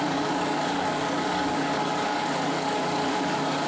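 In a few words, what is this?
fire equipment engine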